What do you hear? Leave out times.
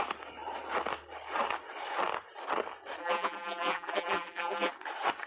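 Crunchy refrozen pink berry shaved ice being chewed close to a clip-on microphone: a fast, irregular run of sharp crunches.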